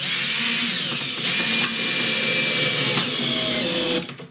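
Cordless drill-driver running under load in wood. Its motor whine steps up in pitch shortly after the start and again about one and a half seconds in, then stops just after four seconds.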